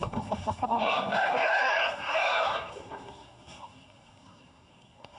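Gamecock rooster crowing once, a loud call starting about a second in and lasting about two seconds, trailing off at the end. A few short clicks come just before it.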